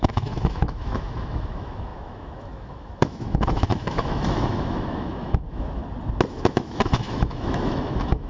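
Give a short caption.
Fireworks display heard close to the launch site.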